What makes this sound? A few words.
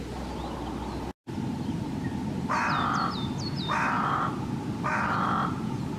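crow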